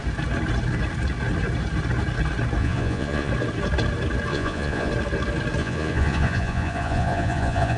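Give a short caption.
Kitchen sink garbage disposal running.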